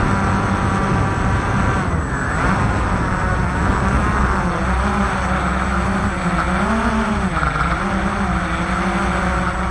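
Walkera QR X350 Pro quadcopter's motors and propellers whirring as heard from its own on-board camera. The pitch wavers up and down as the motors speed up and slow down during the climb, with several quick rises and falls past the middle.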